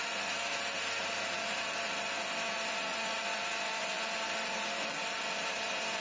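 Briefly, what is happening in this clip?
Parkside Performance PSBSAP 20-Li A1 cordless brushless drill-driver running under load in several bouts. First comes a long run boring a hole saw into wood, its pitch climbing.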